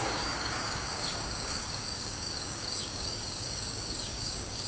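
Steady insect chorus trilling at several high pitches, with faint short chirps every second or so.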